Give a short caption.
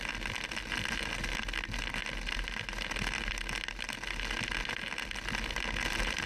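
Heavy rain on a moving car, heard from inside the cabin: a dense, steady hiss of rain and tyre spray on the flooded road over a constant low rumble.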